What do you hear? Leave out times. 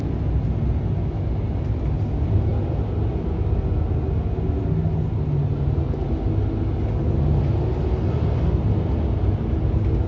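Mercedes-Benz Citaro Hybrid city bus heard from inside the passenger cabin while driving: a steady low rumble of the running bus and its tyres on the road.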